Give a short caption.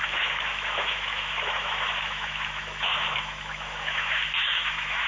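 African elephants wading and drinking in a waterhole: uneven splashing and trickling of water that swells and fades, with occasional sharper splashes. A faint steady hum lies underneath.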